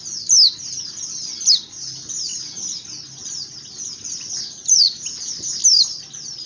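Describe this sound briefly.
Many white-eyes (pleci) chirping together: dense, high, downward-sliding chirps without a pause, mixed with a female white-eye's calls.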